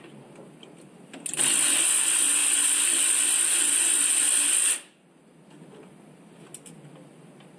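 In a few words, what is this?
power ratchet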